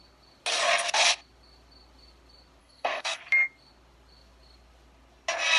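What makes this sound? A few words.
spirit box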